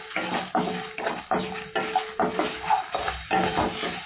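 Wooden spatula stirring whole spices and lentils dry-roasting in a nonstick pan: the seeds and dried red chillies scrape and rattle across the pan with each stroke, about two strokes a second.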